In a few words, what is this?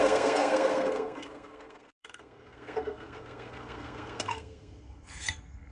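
drill press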